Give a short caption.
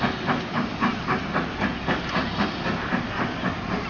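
GWR Manor class 4-6-0 steam locomotive 7827 Lydham Manor working a train, over a hiss of steam.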